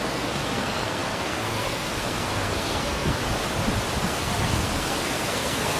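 Strong storm wind ahead of a hurricane rushing through large backyard trees, a steady hiss of wind and foliage, with a few faint low gusts bumping the microphone in the middle.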